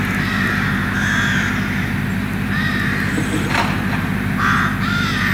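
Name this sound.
bird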